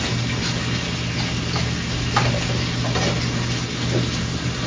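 A metal spoon stirring food in a frying pan, clicking and scraping against the pan in scattered, irregular ticks over a steady low hum.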